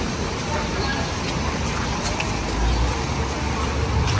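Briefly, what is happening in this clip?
City traffic noise from vehicles on the roads below, steady throughout.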